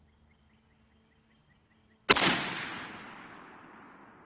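A single shot from a 7.62 NATO FN FAL-pattern rifle about two seconds in, its report echoing and dying away over about two seconds.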